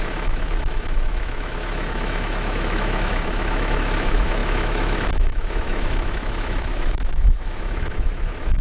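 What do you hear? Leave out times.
A tow truck's engine running steadily at idle, with a deep rumble.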